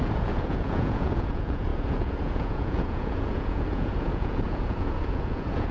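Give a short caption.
Steady wind rush on the microphone over the engine and road noise of a Triumph Tiger 900 GT three-cylinder motorcycle cruising at an even speed.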